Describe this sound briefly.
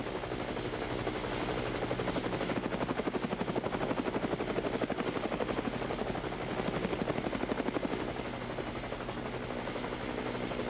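Aircraft rotors whirring steadily, with a fast rhythmic chop and a thin high whine above.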